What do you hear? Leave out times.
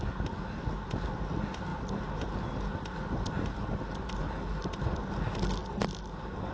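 Steady wind noise on an action camera's microphone and tyre-on-road noise from a road bike riding at about 44 km/h.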